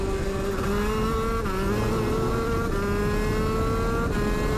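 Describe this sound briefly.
TM KZ-R1 125cc two-stroke shifter kart engine at full racing pace, its pitch climbing and dropping again and again as the driver accelerates, shifts and brakes through the corners.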